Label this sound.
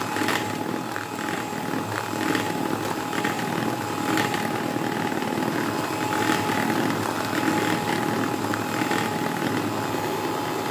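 hand mixer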